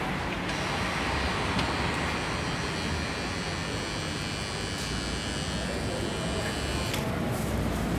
Wollankstraße, Soldiner Kiez, Wedding, Berlin, Deutschland - Wollankstraße 96, Berlin - Street traffic, in front of a bread shop
Wollankstraße 96, Berlin - Street traffic, in front of a bread shop. Wollankstraße is a street with heavy traffic.
[I used Hi-MD-recorder Sony MZ-NH900 with external microphone Beyerdynamic MCE 82]
Wollankstraße 96, Berlin - Straßenverkehr, vor einem Backshop. Die Wollankstraße ist eine stark befahrene Straße.
[Aufgenommen mit Hi-MD-recorder Sony MZ-NH900 und externem Mikrophon Beyerdynamic MCE 82]
14 October 2012, 15:44